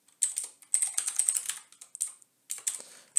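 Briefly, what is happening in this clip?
Typing on a computer keyboard: several quick runs of key clicks separated by short pauses.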